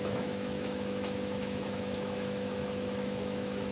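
Steady hum and airy hiss of a running electric motor, unchanging throughout.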